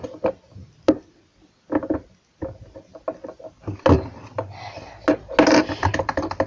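Plastic handling noises: a crumpled plastic bottle being held and squeezed, and a thin stick tapping and scraping in a small plastic tub on a tabletop. Irregular clicks and knocks, with two louder knocks about three and a half and five and a half seconds in.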